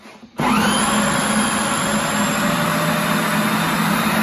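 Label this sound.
food processor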